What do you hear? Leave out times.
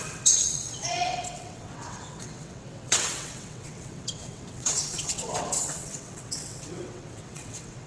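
Badminton rally.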